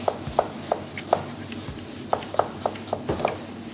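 Chef's knife slicing a red onion on a wooden cutting board: a dozen or so irregular knocks of the blade against the board, roughly three a second.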